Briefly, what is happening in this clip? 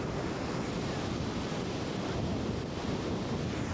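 Steady rushing of whitewater: the Rideau River in heavy flow pouring over the rocks of Hog's Back Falls below the dam.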